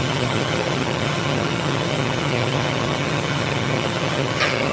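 Electric motor running with a steady hum, stopping with a sharp click near the end.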